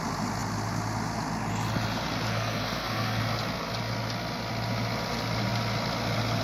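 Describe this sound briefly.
Massey Ferguson 165 tractor's diesel engine running steadily under load as it drives a KSA straw reaper cutting wheat stubble, a low pulsing engine note under the reaper's dense, even rush of cutting and chopping.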